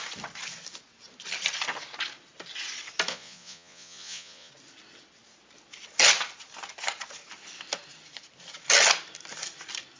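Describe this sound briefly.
Paper torn along a clear plastic tear-guide ruler in several short rips, with paper rustling and handling between them.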